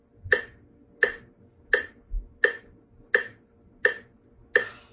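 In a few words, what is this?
metronome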